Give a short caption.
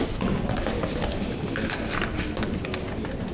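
Papers and a pen being handled at a desk in a quiet room: faint scattered clicks, taps and rustles.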